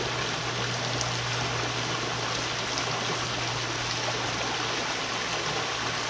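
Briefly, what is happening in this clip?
Shallow rocky forest stream babbling over stones in a small riffle.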